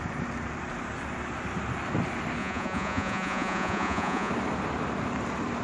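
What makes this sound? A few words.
traffic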